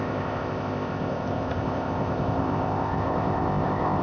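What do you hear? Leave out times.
Airbus A330-300 airliner rolling out just after touchdown.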